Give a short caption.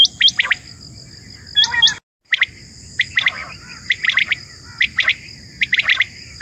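Quails (batair) calling over and over in quick runs of short, sharp chirps.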